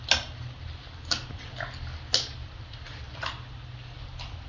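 Five sharp clicks about a second apart, over a low steady hum.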